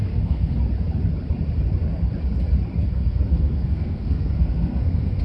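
Airbus A380 cabin noise during the climb after takeoff: a steady, deep rumble of the engines and rushing air heard through the fuselage.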